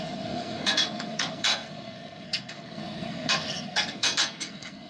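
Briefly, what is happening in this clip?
Metal spatula clacking and scraping on a large steel griddle.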